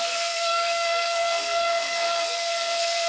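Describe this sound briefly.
Mirka random orbital sander with its dust extractor running on an end-grain wooden board: a steady whine with a hiss of air.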